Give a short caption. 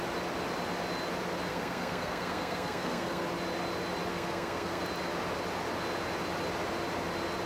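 Steady machinery drone and hiss in a railway maintenance workshop, with low steady hums and a faint high whine underneath.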